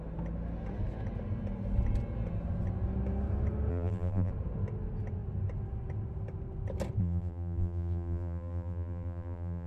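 A car's engine and road noise heard from inside the cabin while driving, as a steady low rumble whose engine tone shifts slightly in pitch. A single sharp click comes about six and a half seconds in.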